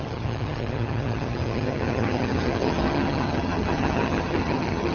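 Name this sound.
freight train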